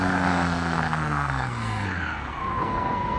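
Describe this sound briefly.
Onboard audio of the Dancing Wings FPV Spanner RC plane in flight.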